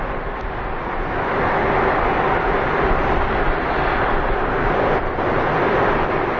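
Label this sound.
jet engine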